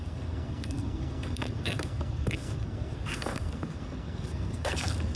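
A few short knocks and scrapes as a kayak paddle is handled against an inflatable kayak, over a low steady rumble.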